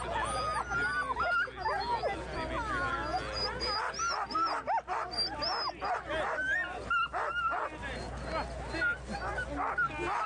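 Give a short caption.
A team of harnessed sled dogs barking, yipping and whining all at once, the excited clamour of dogs straining to be let go at a race start.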